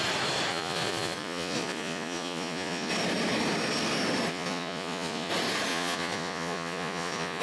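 Northrop F-5E's twin General Electric J85 turbojets running at taxi power: a steady jet noise with a high whine on top. A short click and a small jump in the sound come about a second in.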